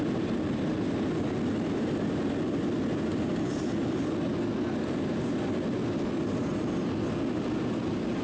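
Steady cabin roar of a Boeing 737-700 rolling out on the runway just after landing, heard from a seat over the wing: engine and rolling noise together, easing off slightly toward the end as the jet slows.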